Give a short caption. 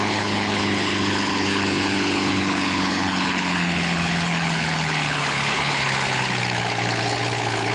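Modified mini pulling tractor's engine under full load pulling a weight-transfer sled.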